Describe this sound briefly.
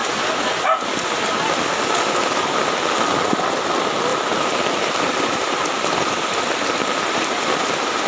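Heavy rain falling steadily, with floodwater running over the road.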